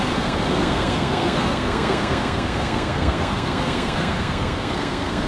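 Sea water rushing and washing along the hull of a sailboat under way, with wind over the microphone: a steady rushing noise.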